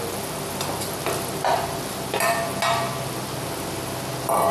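Masala sizzling in a frying pan while fried okra is tipped in and stirred with a wooden spatula, the spatula knocking against the pan several times, most sharply near the end.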